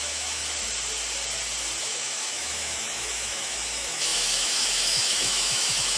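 Hot-air rework station blowing a steady hiss of hot air onto a surface-mount resistor to melt its solder for desoldering. The hiss grows a little louder and brighter about four seconds in.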